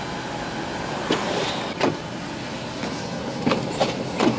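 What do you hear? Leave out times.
Steady vehicle road and engine hum heard from inside a car, with scattered short clicks and knocks throughout.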